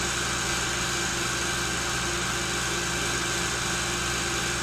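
Steady hum and hiss of an old 16mm film soundtrack, unchanging, with no other sound.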